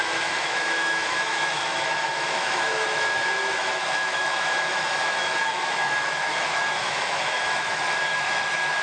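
Handheld hair dryer blowing on a client's hair: switched on at the start, its high whine rising briefly then holding steady over the rush of air, and switched off at the end.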